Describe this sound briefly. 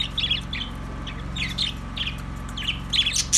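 A flock of budgerigars chattering.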